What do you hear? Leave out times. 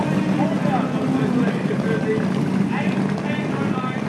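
Rally cars idling steadily, with people talking in the background.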